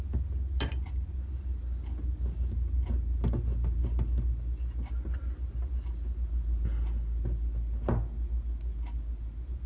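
Butter knife and fingers clicking and scraping lightly against a glass candle jar as soft wax is worked around the wick, with a sharp tick about a second in and a louder knock near the end. A steady low hum runs underneath.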